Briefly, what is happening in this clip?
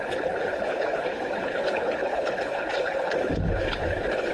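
Muffled underwater ambience of a swimming pool, heard through a submerged camera.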